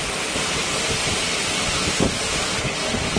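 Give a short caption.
Wind buffeting the microphone in irregular low rumbling gusts.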